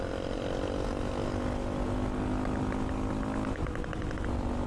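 Honda Grom's single-cylinder engine with a Yoshimura exhaust running steadily at cruising speed, heard through a helmet-mounted microphone with wind rumble. The engine note drops a little past the middle, and a quick run of light ticks comes a few seconds in.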